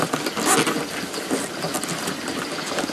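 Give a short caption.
Rolled paper tubes rustling and clicking as they are woven by hand between the stakes of a paper-tube lampshade on a plastic bowl form, with irregular light taps.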